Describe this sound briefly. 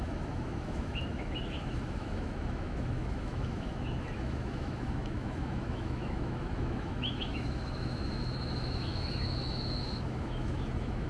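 Birds giving short, scattered chirps over a steady low rumble and hum.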